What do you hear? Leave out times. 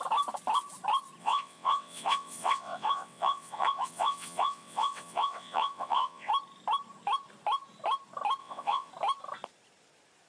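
White-breasted waterhen (ruak-ruak) call played as a bird-trapping lure.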